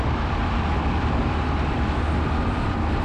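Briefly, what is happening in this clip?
Heavy road traffic.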